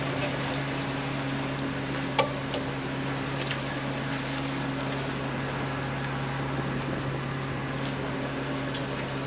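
Fishing boat's engine running with a steady hum while a net is hauled aboard, with a sharp knock about two seconds in and a few light clicks near the end.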